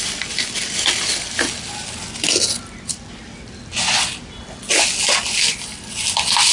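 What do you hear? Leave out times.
Plastic bubble wrap and a cardboard box crinkling and rustling as they are handled, in irregular short bursts, with scattered clicks and taps of small hard plastic vacuum-cleaner parts.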